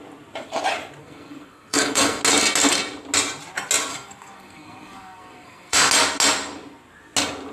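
Metal ladle scraping and knocking against the side of a large metal cooking pot as thick curry gravy is stirred, in irregular clattering strokes. The loudest come in a burst about two seconds in and another about six seconds in, with the pot ringing briefly after them.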